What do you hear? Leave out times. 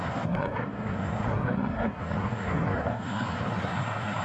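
Jet truck's jet engine running loud and steady while the truck stands still.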